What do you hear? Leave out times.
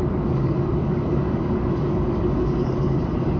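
Steady in-flight cabin noise of a Boeing 737-800 heard from a window seat beside the wing: the deep drone of its CFM56-7B turbofan engines and the rush of airflow past the fuselage, with a faint steady high whine.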